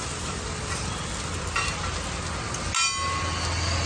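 Steel spatula scraping and pushing an egg omelette across a hot flat iron griddle, with frying sizzle, over a low steady hum. About two and a half seconds in, a single sharp ringing metal clang as the spatula strikes the griddle.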